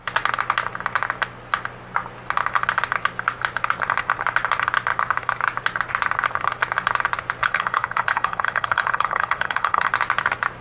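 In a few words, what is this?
mechanical keyboard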